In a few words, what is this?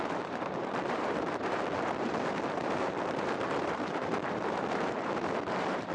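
wind noise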